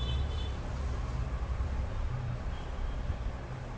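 A steady low rumble, with no sharp sounds in it.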